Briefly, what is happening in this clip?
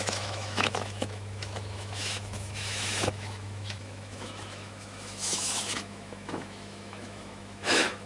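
Vinyl records being handled: several brief rustles and scrapes of record sleeves and a disc being slid out, over a low steady electrical hum.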